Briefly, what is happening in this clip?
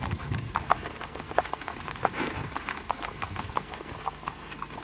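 Hoofbeats of several Icelandic horses passing at the tölt, a quick run of sharp, uneven clops.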